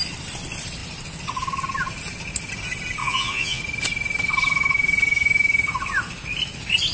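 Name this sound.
bird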